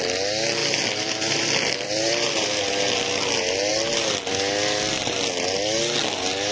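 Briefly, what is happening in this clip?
Alpina Star 55DP two-stroke petrol brushcutter running hard while cutting dry weeds, its engine pitch rising and falling over and over as the head swings through the growth.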